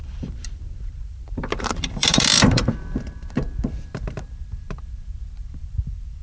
Sound effects > Vehicles
Ford 115 T350 - Handbreak
Old, T350, SM57, France